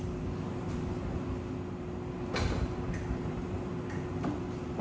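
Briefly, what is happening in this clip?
Push lawn mowers rolled on their plastic wheels across a concrete floor and onto a steel diamond-plate lift table: a rolling rumble with a few clunks and knocks, over a steady background hum.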